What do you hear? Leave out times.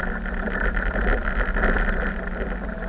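Bus driving along a street, heard from inside the cab.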